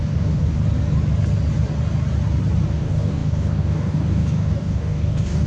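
Steady low rumble with an even hiss over it, and a few faint ticks about five and a half seconds in.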